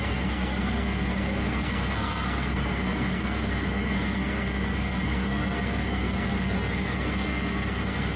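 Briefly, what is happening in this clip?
Steady electrical hum and hiss of a quiet room.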